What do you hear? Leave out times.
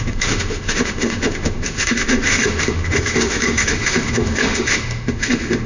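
Metal putty knife scraping flaking paint off a plastered wall in quick, short strokes: a continuous dry rasping.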